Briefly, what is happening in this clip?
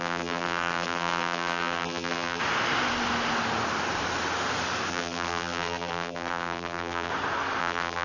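Downtown city street traffic: a steady wash of car engines and tyre noise.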